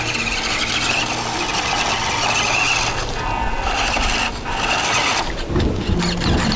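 WPL D12 1/10-scale RC truck driving through a shallow puddle on gravel: its motor running, with water splashing under the tyres.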